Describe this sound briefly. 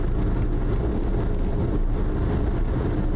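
Car driving at a steady speed, with engine and tyre road noise as a loud, steady, low rumble inside the cabin.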